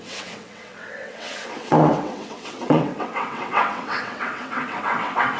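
Crayon scribbling hard back and forth on paper over a wooden table: a run of quick scratchy rubbing strokes, with a few louder strokes near the middle and the end.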